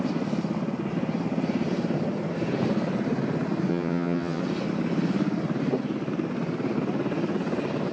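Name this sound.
aircraft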